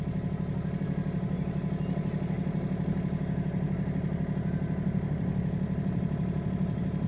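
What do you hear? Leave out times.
A motorboat's engine running steadily as the boat cruises, a low, even drone with a fast pulse.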